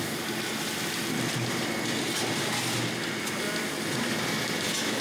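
CFS SX400 vertical bagging machine running: a steady mechanical hum, with a short sharp hissing burst every two to three seconds as the machine cycles.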